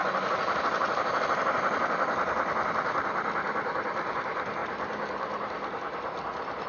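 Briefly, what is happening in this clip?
Large-scale G-gauge model trains, a Big Boy locomotive model among them, running on the layout's track with a steady rolling and running-gear noise.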